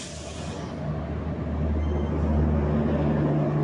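Loud rush and rumble of a train passing close by on the next track, heard from the open doorway of a moving train, with a burst of wind noise just after the start and a steady low hum setting in about one and a half seconds in.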